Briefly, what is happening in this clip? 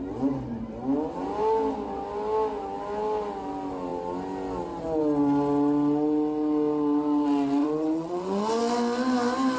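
Mini modified pulling tractor's motorcycle engine running hard under load during a pull.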